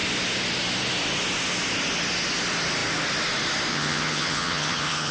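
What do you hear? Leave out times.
John Deere super stock pulling tractor's turbocharged diesel engine running flat out under load, loud and steady, as it drags the weight-transfer sled.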